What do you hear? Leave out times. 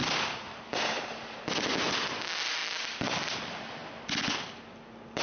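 Consumer fireworks going off.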